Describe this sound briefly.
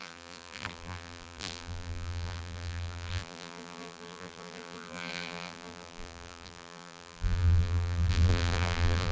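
Flies buzzing around a freshly killed goat carcass.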